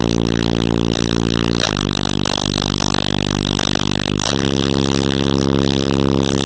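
A heavy car-audio subwoofer system playing loud bass inside a Chevrolet HHR: sustained, distorted low notes that change pitch about one and a half seconds in and again about four seconds in, with buzzing and rattling from the car's interior panels.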